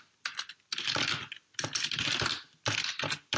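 Typing on a computer keyboard as a terminal command is entered: quick runs of keystrokes with short pauses between them.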